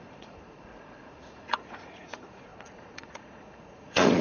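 A .300 Weatherby Magnum rifle fires a single shot near the end, a sharp crack followed by a rolling echo that dies away slowly. Before it there are a few faint clicks.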